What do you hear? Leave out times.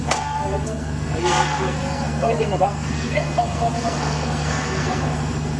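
Steady low machine hum, with indistinct voices and a few short knocks.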